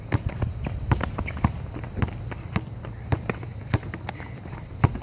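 A basketball being dribbled on an outdoor hard court: sharp, irregular bounces about two a second, with running footsteps.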